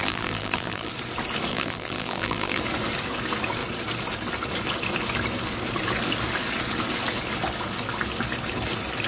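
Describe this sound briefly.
Chicken curry gravy sizzling and bubbling steadily in a frying pan over a gas flame as it is fried down (bhuna), with occasional scrapes of a spatula.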